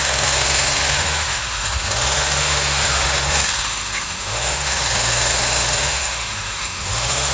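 Small four-stroke Troy-Bilt string-trimmer engine driving a pole saw attachment, revved up and eased back four times, about every two seconds.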